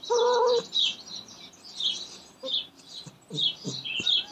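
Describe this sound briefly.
Small birds chirping rapidly and continuously in the background.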